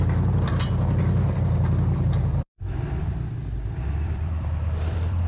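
Truck engine running steadily. It breaks off for an instant about two and a half seconds in, then runs on a little quieter.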